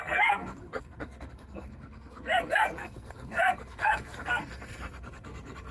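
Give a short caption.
Dogs barking in short bursts, often two or three in quick succession, with panting between.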